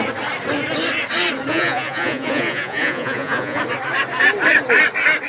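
A flock of mallard ducks quacking, many overlapping calls at once, fading out near the end.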